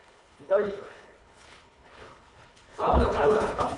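Men's voices calling out: a brief call just under a second in, then louder, longer shouting from about three seconds on.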